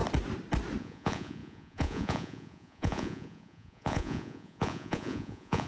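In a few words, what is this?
firework cake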